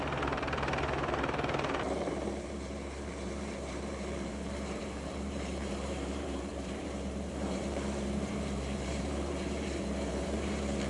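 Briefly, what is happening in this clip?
Helicopter hovering low overhead while carrying an underslung load on a long line, its rotor and engine sound running steadily.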